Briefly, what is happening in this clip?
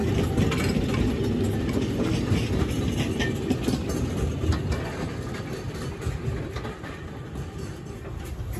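A narrow-gauge steam locomotive whistles.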